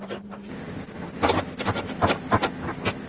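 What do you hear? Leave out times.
Scattered light metallic clicks and ticks of hand tools, a wrench and an L-shaped key, turning a bolt through a steel corner bracket on a weathered wooden cart frame.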